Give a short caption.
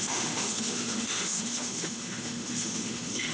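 Metal spoon clinking and scraping against a ceramic plate while scooping up fried rice, in a run of irregular sharp clicks.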